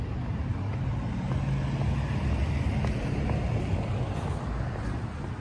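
A motor vehicle going by on the street: a low engine rumble with road noise that swells through the middle and eases off near the end.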